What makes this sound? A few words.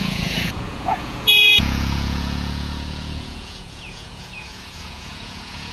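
dog, vehicle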